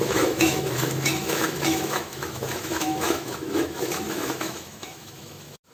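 Slotted steel spoon stirring tomatoes frying in oil and ghee in a metal pot: repeated scrapes and clicks of the spoon against the pot over a light sizzle, dying down about five seconds in.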